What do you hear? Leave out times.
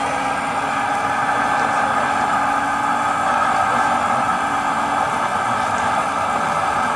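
Radio-controlled Liebherr R 960 SME model excavator working.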